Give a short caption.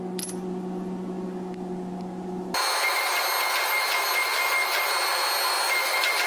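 A steady low electrical hum.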